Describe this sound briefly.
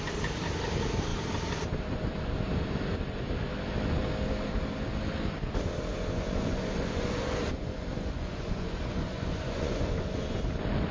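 KTM Duke 200's single-cylinder engine running under heavy wind rumble, its pitch rising and falling as the bike speeds up and slows in traffic.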